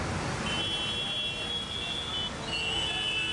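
Heavy road traffic: a steady rumble of engines and tyres, with vehicle horns honking in long blasts, one starting about half a second in and another just before the end.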